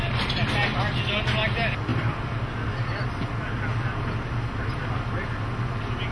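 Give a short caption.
A steady low mechanical hum throughout.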